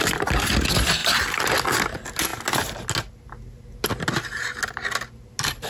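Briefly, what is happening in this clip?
Hands working a plastic action figure free of its packaging: irregular clicking, rattling and rustling from the plastic tray, wire ties and the toy's jointed parts, in quick clusters with short pauses.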